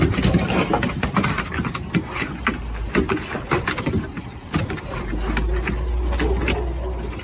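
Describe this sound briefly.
A dog chewing a sour apple.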